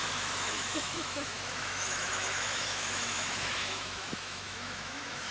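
Radio-controlled touring cars running at speed on an asphalt track, a steady high hiss of motors and tyres that drops off about three and a half seconds in as the cars move away.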